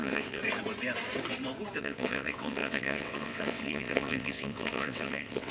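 Indistinct speech: voices talking more quietly than the close-up talk around them, too unclear to make out.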